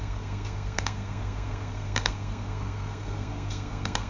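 A few faint, sharp computer mouse clicks, some in quick pairs, from colouring in a paint program, over a low steady electrical hum.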